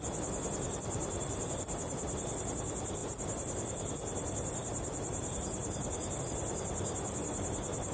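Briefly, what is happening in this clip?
Crickets chirping: a faint, steady, rapidly pulsing high trill.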